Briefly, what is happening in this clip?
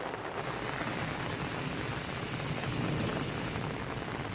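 Heavy cloudburst rain pouring onto a flooded street, the drops splashing on standing water in a dense, steady hiss.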